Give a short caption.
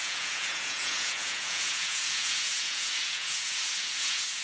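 Oxy-fuel torch flame hissing steadily as it heats a rusted bolt on a disc mower gearbox cover to free it.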